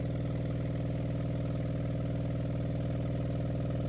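Sundown Audio SDDN-12 12-inch, 3,500-watt RMS subwoofer playing a 20 Hz test tone in free air, its cone making long strokes. The result is a loud, steady, buzzy drone with many overtones.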